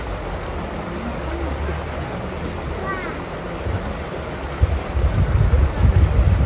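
Steady rush of water at a seal pool, with faint background voices and a few short high calls about three seconds in. Irregular low rumbles build up over the last two seconds.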